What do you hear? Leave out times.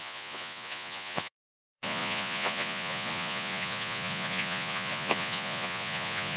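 Light drizzle hissing steadily on foliage, with scattered drops ticking on leaves.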